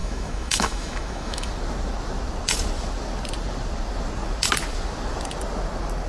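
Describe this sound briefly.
Air pistol firing .177 pellets.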